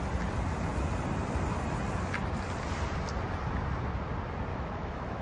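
Steady low rumble with road and wind noise from a moving vehicle, and a brief faint whistle about two seconds in.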